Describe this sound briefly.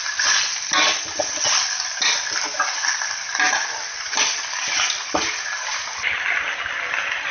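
A spatula scraping and knocking against a wok as chunks of meat are stirred into spice paste frying in oil, over a continuous sizzle.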